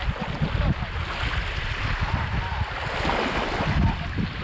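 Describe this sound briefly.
Wind buffeting the microphone in uneven gusts, over small waves lapping on a stony lakeshore.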